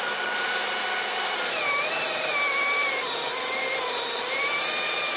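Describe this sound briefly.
Battery-powered top-handle chainsaw cutting through a large log, its electric motor whine dipping and recovering in pitch as the chain bogs in the wood.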